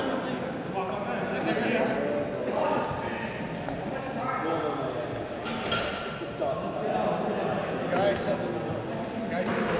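Indistinct overlapping voices of players talking in a gymnasium, echoing off the hall. A few sharp knocks stand out, about six and eight seconds in.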